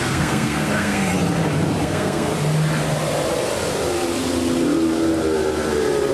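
Dark ride show soundtrack played over loudspeakers: long pitched sounds that slowly rise and fall over a steady hiss.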